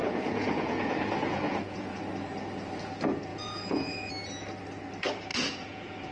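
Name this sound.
paper cutter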